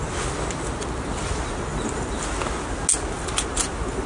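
A small kindling fire of wood shavings and thin split sticks crackling, with three sharp pops near the end, the first the loudest.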